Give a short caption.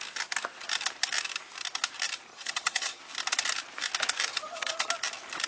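Mountain bike rattling and clattering over a rough dirt and gravel trail, picked up by a handlebar-mounted camera.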